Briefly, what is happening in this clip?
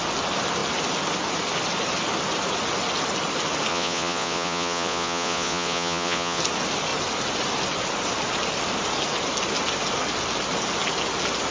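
Heavy rain falling steadily: an even, unbroken hiss with faint scattered drop ticks.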